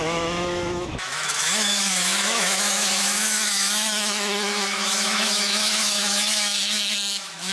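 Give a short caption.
Motocross motorcycle engine running at steady revs.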